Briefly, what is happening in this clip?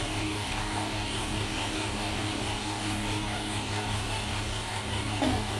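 Oil sizzling steadily as fritters deep-fry in a kadai, over a steady electric hum.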